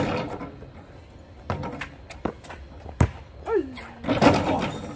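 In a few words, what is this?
basketball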